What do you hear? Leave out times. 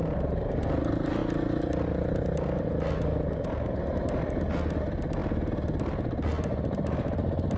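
Motorcycle engine running steadily, its note shifting a little, with many short ticks and clatters over it.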